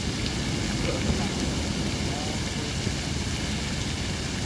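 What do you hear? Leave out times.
Lake fountain's water jets spraying and falling back onto the water surface: a steady, even rushing splash.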